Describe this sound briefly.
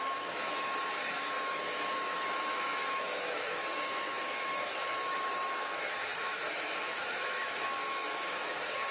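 Handheld hair dryer running steadily while blow-drying hair: an even rush of air with a steady high whine from the motor.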